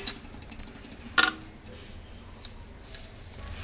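Sharp metal clinks of kitchen vessels at an aluminium pressure cooker as soaked pulses are tipped into it: a loud double clink just under half a second in, another about one and a half seconds in, then a few faint ticks.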